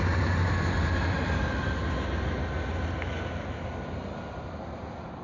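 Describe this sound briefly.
Freight train of covered grain hopper cars rolling past with a steady rumble of wheels on rail.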